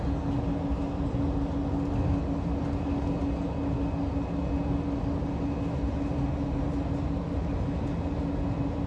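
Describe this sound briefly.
Inside a moving DFW Skylink automated people-mover train: steady rumble of the running gear under a constant motor whine.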